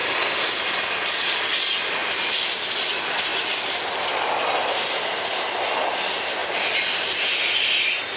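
Freight cars of a long train (gondolas and container-laden intermodal well cars) rolling past on curved track, steel wheels clattering over the rail with some high squealing. The sound eases off near the end as the last car goes by.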